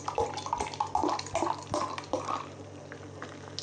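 Ale glugging out of a glass bottle into a pint glass, a quick run of gurgles and splashes that thins out after about two and a half seconds as the glass fills and the bottle empties.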